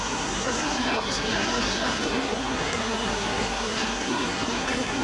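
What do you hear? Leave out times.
A diesel locomotive idling with a steady low rumble, with people's voices faintly in the background.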